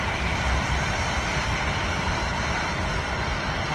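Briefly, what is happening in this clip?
Airbus A350's twin Rolls-Royce Trent XWB turbofans at takeoff thrust: loud, steady jet noise through the takeoff roll and lift-off.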